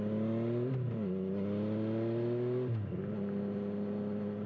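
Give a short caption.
Triumph Street Triple 765 RS three-cylinder engine through an aftermarket Scorpion Serket exhaust, pulling through the gears under acceleration.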